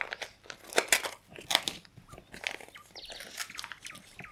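Paper baking mould crinkling and tearing as it is peeled off a small kulich, in irregular crackles and snaps.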